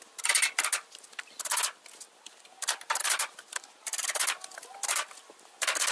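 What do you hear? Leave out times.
Irregular short, sharp clinks and rattles, often in quick clusters, from hands working on a pen of wire hardware cloth on a wooden frame.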